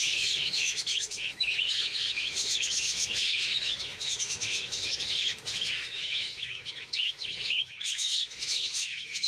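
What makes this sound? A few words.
budgerigar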